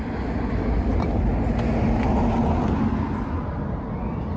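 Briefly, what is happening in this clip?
A car driving past.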